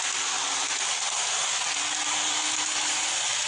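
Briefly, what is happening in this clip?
Model train of E127-100 and 115-1000 series cars running past on its track, a steady hiss of wheels and motor.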